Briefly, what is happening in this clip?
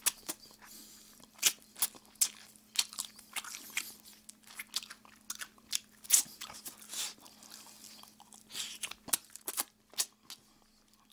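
Close-miked crunching and chewing of Kyochon Red Combo fried chicken.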